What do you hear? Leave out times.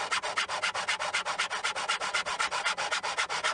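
Sandpaper rubbed back and forth over wood by hand in quick, even strokes.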